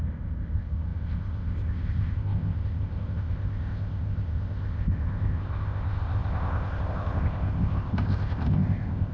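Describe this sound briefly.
Vactor vacuum truck's engine running as a steady low rumble, with a few faint clicks.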